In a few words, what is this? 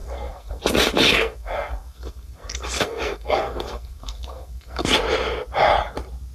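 eating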